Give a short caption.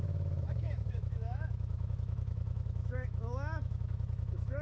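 Polaris RZR Turbo side-by-side's engine running low and steady while it crawls over rocks, its note shifting abruptly a few times, with short bursts of voices over it.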